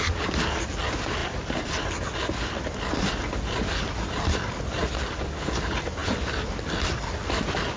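Footsteps of a person walking, heard as faint, irregular light clicks over a low steady background rumble.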